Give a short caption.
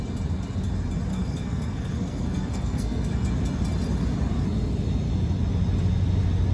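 Diesel-electric locomotive backing over a grade crossing.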